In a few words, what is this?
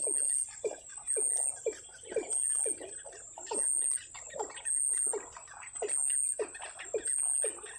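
animal calls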